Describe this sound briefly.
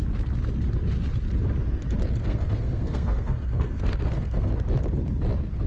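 Mountain bike running down a dirt trail: a steady low wind rumble on the microphone with tyre noise, and frequent rattling clicks and knocks from the bike over rough ground.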